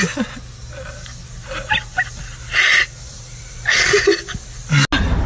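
A chimpanzee huffing close to the microphone: four short, breathy bursts with quiet between them. Near the end it cuts to a steady low rumble inside a moving car.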